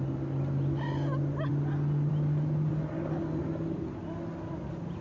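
A steady low motor hum that rises slightly in pitch and eases off about three seconds in. A few short high chirps come about a second in.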